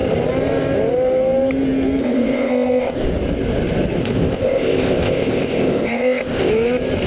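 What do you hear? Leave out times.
Race snowmobile engine at full racing throttle, its pitch climbing and dropping again and again as it is revved up and backed off through the turns, over a steady rush of wind noise.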